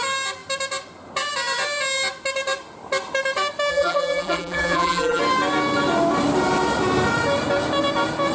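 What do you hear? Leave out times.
Tour bus telolet horn of the Basuri type, its electric air-horn trumpets playing a tune of quick stepped notes.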